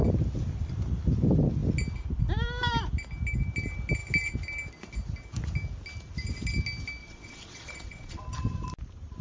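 A goat bleats once, a single call rising and falling in pitch, about two and a half seconds in, over rustling and shuffling of animals in a straw pen.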